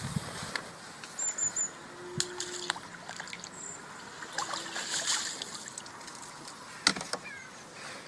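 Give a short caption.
Fishing tackle being handled at the water's edge: scattered small clicks and knocks from the rod and feeder.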